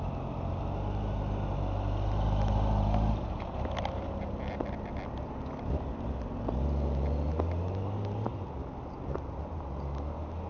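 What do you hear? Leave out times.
Kawasaki ZX11's inline-four engine as the motorcycle pulls away.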